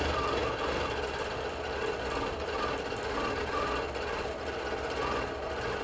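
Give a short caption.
Bernina longarm quilting machine stitching in stitch-regulated mode: the motor runs steadily and the needle stitches in a fast, even rhythm as the head is guided through free-motion spirals.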